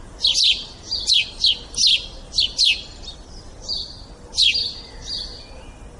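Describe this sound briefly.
Small bird chirping: quick, high, sharp chirps in rapid bursts of several, with short pauses between bursts.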